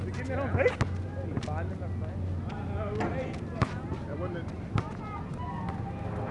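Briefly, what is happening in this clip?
Basketball bouncing on an asphalt court.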